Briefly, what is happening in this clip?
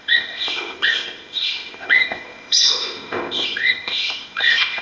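Budgerigars chirping.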